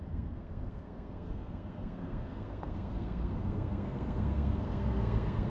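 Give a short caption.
Street traffic: a motor vehicle's low rumble with a faint whine, growing steadily louder as it approaches.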